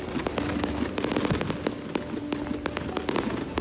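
Aerial fireworks display going off: a dense, rapid run of crackling pops and bangs as shells and crackling stars burst overhead.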